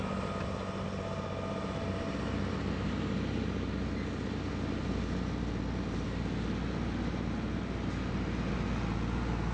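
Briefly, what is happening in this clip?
Diesel engines of a Hitachi Zaxis 350 crawler excavator and a Fendt tractor running as the excavator loads soil into a tipper trailer.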